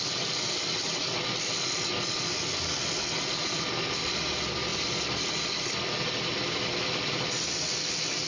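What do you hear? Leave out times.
Wood lathe running while a hand-held turning tool cuts a spinning wooden spindle: a steady hiss of cutting over the machine's running sound.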